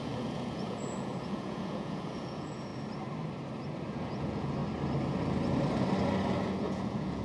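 City road traffic passing steadily, with one vehicle growing louder around six seconds in before fading.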